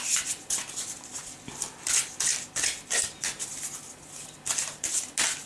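A deck of tarot cards being shuffled by hand: a run of short, irregular papery flicks and slaps of cards against one another.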